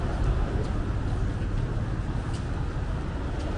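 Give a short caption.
Urban street ambience: steady traffic noise from road vehicles.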